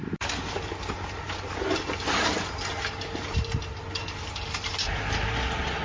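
A single hammer strike on a tent peg, then the metal scissor frame of a pop-up gazebo rattling, scraping and knocking as it is pulled open. A steady low hum runs underneath.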